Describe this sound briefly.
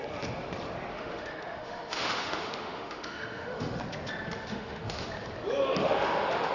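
Badminton rally: rackets strike the shuttlecock.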